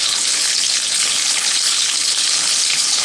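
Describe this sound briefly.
Butter sizzling in a cast-iron skillet as a rack of whitetail venison ribs sears.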